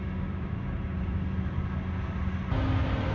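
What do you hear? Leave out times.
Mount Washington Cog Railway train's locomotive running on the rack track: a steady engine drone with several held tones.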